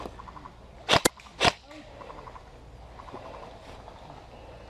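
Airsoft replica firing three sharp shots about a second in, the first two close together and the third half a second later, with faint rapid ticking between them.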